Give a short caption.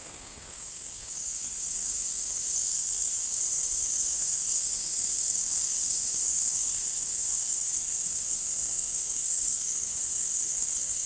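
Pneumatic hopper spray gun spraying acrylic plaster onto a wall: a steady, high-pitched hiss of compressed air blowing the plaster out of the nozzle.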